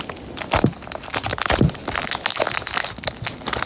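Foil wrapper of a trading-card pack being torn open and peeled back by hand: a run of sharp crinkling crackles, with two dull knocks about one and two seconds in.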